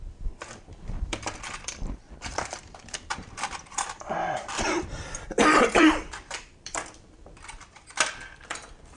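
Metal hand tools such as tweezers, scissors and pry tools clicking and tapping as they are picked up and set down on a rubber work mat, in scattered light clicks. A louder, short burst of noise comes about six seconds in.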